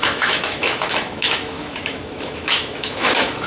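Items and packaging being handled and rummaged through in a cardboard shipping box: a run of short, irregular rustles, taps and scrapes, the loudest about three seconds in.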